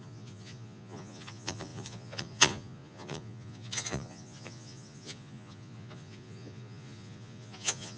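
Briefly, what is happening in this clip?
Metal trailer hitch hardware being handled: scattered clinks, clanks and jingles of safety chains, the coupler and the tongue jack, over a steady low hum.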